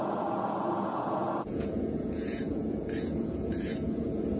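A file drawn three times across the edge of a freshly quenched knife, each stroke a short scrape: a file test of the steel, which has come out hard. Before the strokes, a steady low noise cuts off abruptly about one and a half seconds in.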